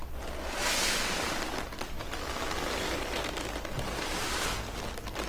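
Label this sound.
rustling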